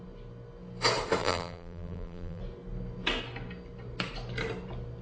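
Plastic bottle of manteiga de garrafa (bottled butter) being opened and handled: a few short clicking and scraping noises, the loudest cluster about a second in, with more around three and four to five seconds in.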